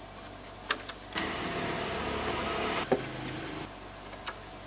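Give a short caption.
Small scattered plastic clicks and ticks as cable ties are threaded and tightened through a plastic crate's grid.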